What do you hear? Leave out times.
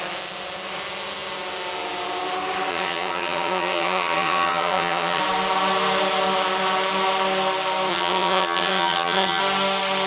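Tarot X8 octocopter's eight motors driving DJI 1552 propellers in flight: a dense, many-toned propeller buzz whose pitches drift and beat against each other as the motors change speed.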